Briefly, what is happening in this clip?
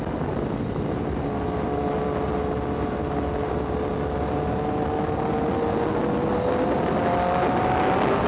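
Sport bike engine cruising at road speed, heard from the rider's seat, with heavy wind rush over the microphone.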